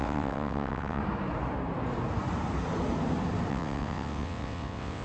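Steady vehicle and road noise: a continuous hiss with a low rumble, level throughout.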